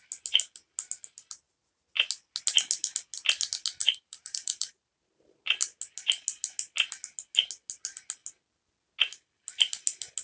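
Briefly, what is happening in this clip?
Baby Alive Snackin' Sara doll chewing the food put in her mouth.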